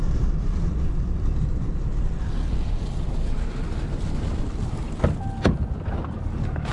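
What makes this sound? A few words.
pickup truck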